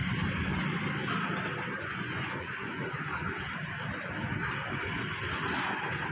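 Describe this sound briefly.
A freight train of open wagons passing close by, its steel wheels rolling and clattering over the rails in a steady rumble.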